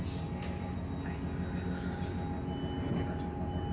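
Inside a Class 158 diesel multiple unit standing at a platform: the underfloor diesel engine idles with a steady low hum. A high, steady tone comes in past the halfway point, and there is a single knock about three seconds in.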